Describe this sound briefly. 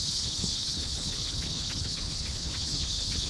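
Cicadas droning in a steady, high chorus in the trees, with wind buffeting the microphone underneath.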